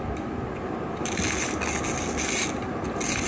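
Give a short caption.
Plastic toy fruit halves being pulled and sliced apart at their hook-and-loop fastener discs: short ripping scrapes, with sharp clicks and knocks of hard plastic pieces and a plastic knife against a plastic board, over a steady low hum.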